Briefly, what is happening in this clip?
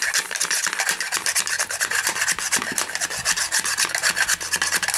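Wooden dowel worked rapidly up and down inside a hollow model-rocket nose cone, tamping modelling clay down into the tip. It makes a fast, continuous scraping and rubbing with many quick knocks.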